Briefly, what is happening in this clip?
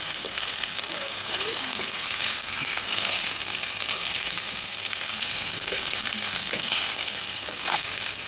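Locusts frying in oil in a steel wok, a steady sizzle, while a spatula stirs them with short scrapes and clicks against the pan.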